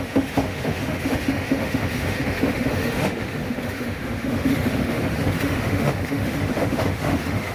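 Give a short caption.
Jaw crusher running and crushing stone, pulsing in a fast, even rhythm over a steady mechanical hum.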